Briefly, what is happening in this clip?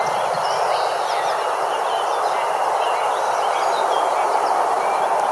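Open-country ambience: a steady, even hiss with distant small birds chirping throughout.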